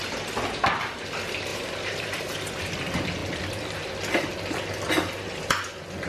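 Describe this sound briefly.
Pieces of kawarma beef sizzling as they fry in oil in a non-stick frying pan, a steady hiss throughout. A few sharp knocks and scrapes of a spatula against the pan and cutting board come through it as more meat is pushed in and stirred.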